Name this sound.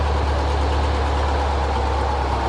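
truck engine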